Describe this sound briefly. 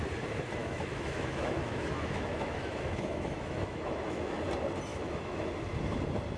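State Railway of Thailand passenger coaches rolling past at close range: a steady rumble of wheels on rail with faint clicking.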